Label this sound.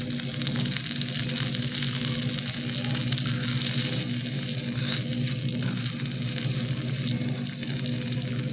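frying food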